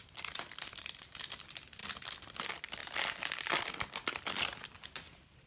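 Foil wrapper of a Yu-Gi-Oh booster pack crinkling and tearing as it is ripped open by hand, a dense crackle that stops about a second before the end.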